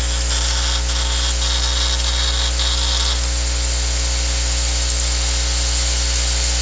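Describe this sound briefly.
Hard disk drives running inside a desktop computer case: a steady low hum with a hiss over it that shifts in level a few times.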